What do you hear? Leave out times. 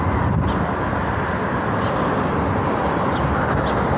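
Street ambience: steady traffic noise with a few faint, short bird chirps.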